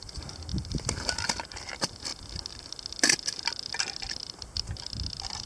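Steel crampon points scraping and clicking on rock during a scramble, with metal climbing gear jangling and irregular low bumps. There is one sharper clank a little past halfway.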